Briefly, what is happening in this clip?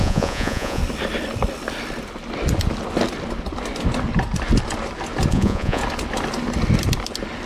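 Mountain bike ridden over a rooty dirt singletrack: tyre noise with irregular knocks and rattles as it hits roots and bumps, and wind buffeting the microphone.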